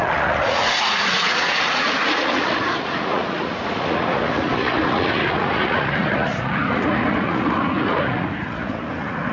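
Twin jet engines of a Blue Angels F/A-18C Hornet as it flies past and away. The noise swells about half a second in and stays loud, with a tone that drops in pitch as the jet goes by.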